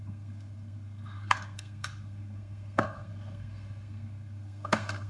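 A metal spoon clicking and tapping against a plastic pot as cream is scooped out and dolloped onto pizza dough, about four sharp clicks in all, over a steady low hum.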